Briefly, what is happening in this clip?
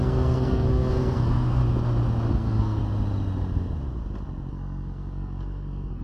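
Sport motorcycle engine running at a low steady note.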